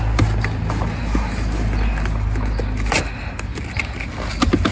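Scattered clicks and knocks of plastic trim and wiring being handled behind a car's dash, with one sharper click about three seconds in, over a steady low hum that stops at about the same time.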